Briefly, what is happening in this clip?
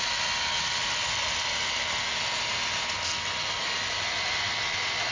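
Hornby 14xx 00 gauge model tank locomotive running along the track, its electric motor whirring steadily with a thin high whine.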